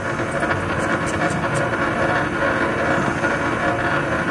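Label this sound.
milling machine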